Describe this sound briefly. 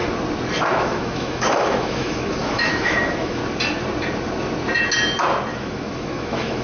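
Wrought-iron scrollwork and a hand hammer knocking and clinking against a steel anvil as they are handled, a handful of separate knocks with short metallic rings.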